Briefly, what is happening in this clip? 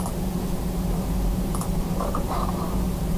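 Computer mouse clicking, a handful of separate clicks at irregular intervals, over a steady low hum.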